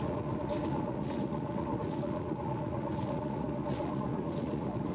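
A boat's engine running steadily, with a rushing hiss that swells and fades every second or so.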